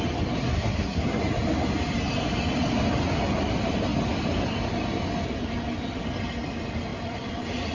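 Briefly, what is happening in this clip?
CN train 273's cars rolling by on the rails, a steady, unbroken noise of wheels on track.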